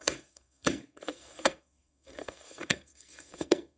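A VHS tape being put back into its case by hand: a series of sharp plastic clicks and knocks with some rustling between them, the loudest clacks about two and a half and three and a half seconds in.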